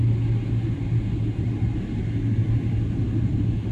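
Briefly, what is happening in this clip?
Steady low hum and rumble inside an airliner cabin as the plane taxis with its engines running.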